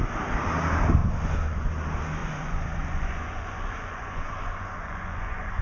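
Wind buffeting the microphone in gusts, with a low steady hum during the first half.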